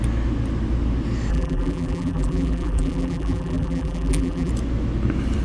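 Scattered faint metallic ticks of a hook pick and tension bar working the wafers of a Reese towline coupler wafer lock, over a steady low rumble.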